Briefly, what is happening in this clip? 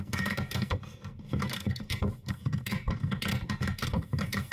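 A 10 mm open-ended spanner tightening the nut on a worktop connector bolt, clinking and clicking on the metal over and over as it is turned a little, taken off and refitted.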